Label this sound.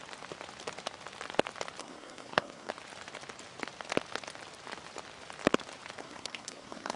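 rain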